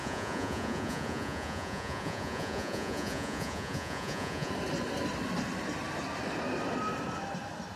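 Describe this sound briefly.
Newag 36WEa Impuls electric multiple unit passing close at speed, its wheels rumbling and clattering on the rails.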